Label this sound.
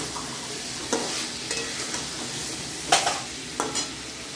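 frying food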